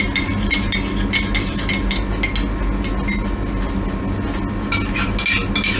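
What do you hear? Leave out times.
A spoon clinking and tapping against a container while coffee and conditioner are scooped and mixed.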